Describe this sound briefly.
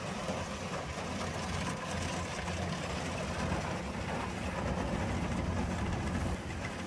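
Kubota DC-105X combine harvester running steadily.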